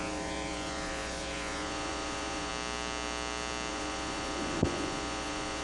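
Steady electrical mains hum and buzz on the sound feed, faint. A single sharp pop about four and a half seconds in, much louder than the hum.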